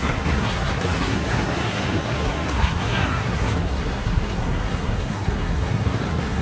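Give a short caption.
Wind buffeting the microphone outdoors by the water: a steady, low rushing noise with no clear engine or voice in it.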